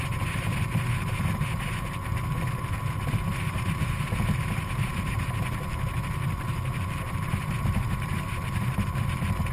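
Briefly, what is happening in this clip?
Evinrude 50 hp E-TEC two-stroke outboard motor on a Quintrex 440 Hornet Trophy running steadily under way, heard from on board with a heavy low rumble.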